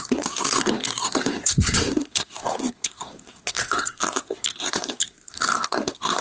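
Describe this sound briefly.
Crisp fried tomato chakli (murukku) being bitten and chewed, in irregular sharp crunches with a few short pauses.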